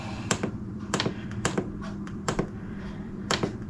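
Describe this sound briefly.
Fingertip presses on the control-panel buttons of a Ninja dual-zone air fryer, about nine separate clicks at an uneven pace as the cooking time is stepped up to 30 minutes, over a low steady hum.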